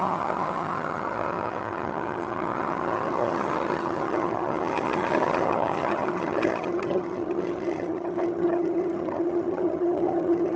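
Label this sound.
machine hum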